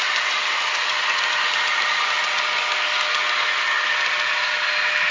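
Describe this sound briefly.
HO-scale model trains rolling through a station with a steady running noise and faint hum.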